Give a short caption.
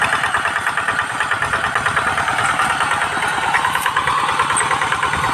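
Two-wheel hand tractor's single-cylinder diesel engine running steadily under load as it pulls iron cage wheels through the soil, its rapid firing pulses even throughout.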